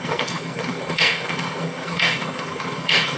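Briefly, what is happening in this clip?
Kitchen knife chopping on a plastic cutting board.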